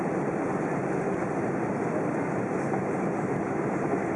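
Steady cabin noise inside an Airbus A320 taxiing after landing: the engines at idle and the rumble of the aircraft rolling along the taxiway, heard from a passenger seat.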